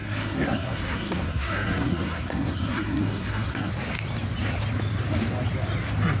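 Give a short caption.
Horses and a donkey eating corn husks held out to them over a fence: husks rustling and being chewed.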